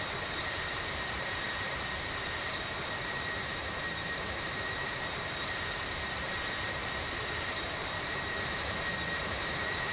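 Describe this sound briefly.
Jet engine noise from a Boeing 737-700's CFM56-7B turbofans: a steady rushing roar with a steady high whine over it, holding level with no spool-up or spool-down.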